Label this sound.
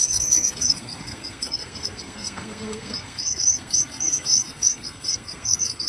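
nestling bird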